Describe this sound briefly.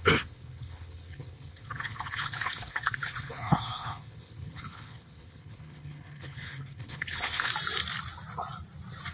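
Hands kneading flour and water into dough in a metal bowl: a run of soft, irregular wet squishing and patting strokes.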